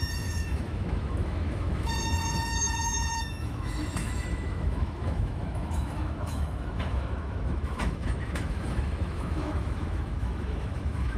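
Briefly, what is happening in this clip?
Loaded freight train of covered hopper cars rolling through a grade crossing: a steady low rumble and clatter of steel wheels on the rails.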